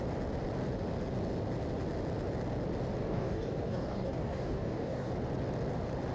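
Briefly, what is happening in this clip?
Motorcycle engine running steadily at cruising speed under a heavy rush of wind and road noise.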